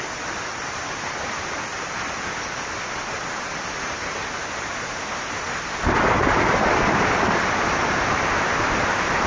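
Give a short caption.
Aluminium pressure cooker's whistle weight releasing steam: a steady hiss.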